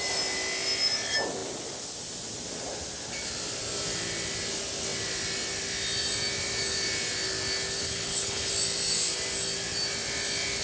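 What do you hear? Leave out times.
Bench grinder's wire wheel running and scrubbing rust off a steel double bit axe head, a steady hum and scraping that dips for a moment a few times as the head is lifted and repositioned.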